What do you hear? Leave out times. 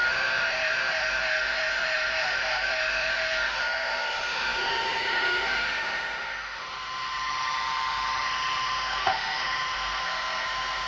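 Corded electric hair trimmer buzzing steadily as it cuts a design into short hair, its pitch wavering at times as the blade works through the hair.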